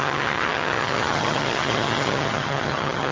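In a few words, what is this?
car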